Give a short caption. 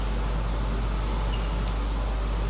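Celluloid-style table tennis ball clicking and pinging off the table and rackets in a few short rallies, each hit a sharp click, some with a brief high ring. A steady low hum runs underneath throughout and is the loudest thing.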